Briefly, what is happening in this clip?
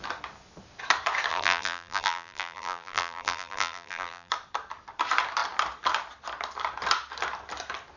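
Hard plastic bone-shaped pieces of a Nina Ottosson dog puzzle toy clicking and clattering in their plastic tray as a rough collie noses and lifts them out to get at hidden treats.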